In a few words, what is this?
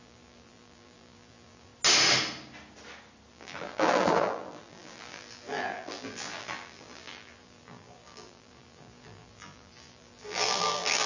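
electric drill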